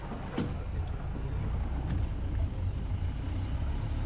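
Safari vehicle in motion, heard from inside the cabin: a steady low engine and road rumble, with one sharp knock about half a second in.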